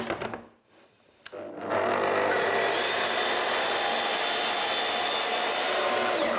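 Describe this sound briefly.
A few knocks.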